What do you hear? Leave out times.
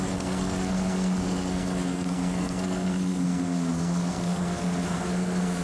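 Kawasaki Ultra 310 LX-S jet ski's supercharged four-cylinder engine running steadily, its pitch dipping briefly a few times as the throttle changes.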